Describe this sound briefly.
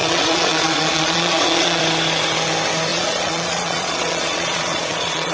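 Small two-stroke engine of a handheld petrol olive harvester running steadily at high speed while its pole-mounted head shakes olives from the tree.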